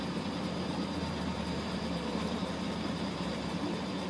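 Steady low mechanical hum of a metal lathe's motor running, with the deepest part of the hum easing off about three and a half seconds in.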